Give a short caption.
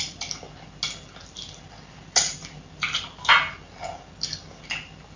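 Wet chewing and lip-smacking as handfuls of rice and chicken curry are eaten by hand.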